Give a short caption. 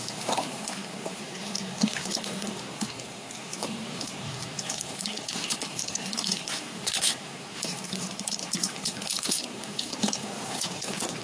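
Plastic housing parts and wiring of a disassembled cordless impact driver being handled and fitted together: scattered light clicks and rattles.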